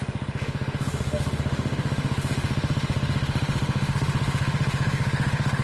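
Hero Splendor motorcycle's single-cylinder four-stroke engine running at low speed with a steady, rapid beat as the bike is ridden up and brought to a stop.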